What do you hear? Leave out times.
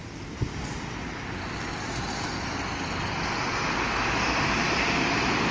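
City bus diesel engines running as buses pull out and drive past.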